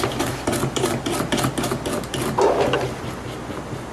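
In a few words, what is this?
cotton swab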